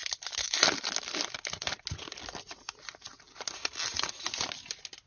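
Trading cards being handled by hand: dense crinkling and rustling with many small sharp clicks as cards are flipped and shuffled, dying down near the end.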